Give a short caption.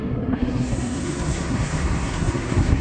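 Johnson 115 hp outboard motor running under way on a speedboat.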